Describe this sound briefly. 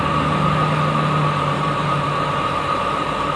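A steady machine hum with a constant high whine running unchanged throughout.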